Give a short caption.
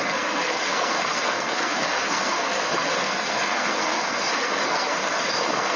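Stream water flowing and trickling steadily.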